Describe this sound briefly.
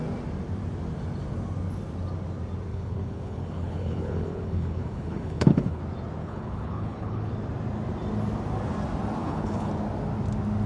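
A steady low engine hum.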